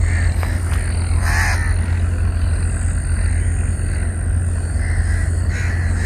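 Crows cawing: several short caws, the loudest about one and a half seconds in and a quick run of them near the end, over a steady low hum and a thin, steady high-pitched tone.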